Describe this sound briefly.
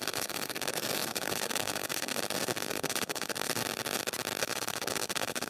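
Steady, loud crackling static filling the whole sound range, a recording-noise fault with no clear speech standing out of it.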